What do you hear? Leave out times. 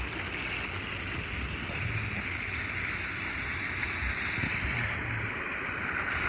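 Several battery-powered TrackMaster toy trains running on plastic track, a steady whirring hiss of their small motors and gearboxes with wheels rattling over the track joints.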